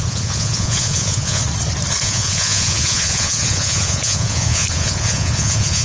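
Leaves and twigs rustling and crackling as baby macaques climb and swing in the branches, with a run of crisp crackles in the middle, over a steady low rumble.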